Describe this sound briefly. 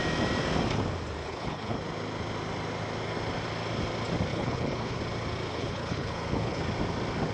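Motorcycle engine pulling away.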